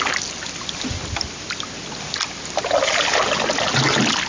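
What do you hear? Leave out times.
Canoe paddle strokes in calm water.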